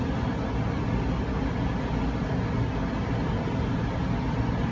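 Steady low rumble and hiss of background room noise, with no distinct knocks or other separate sounds.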